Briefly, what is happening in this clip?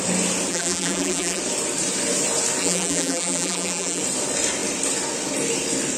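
Steady running water from a tap pouring into a plastic tub, with water splashing as it is poured and rubbed over a wet puppy on a tiled floor.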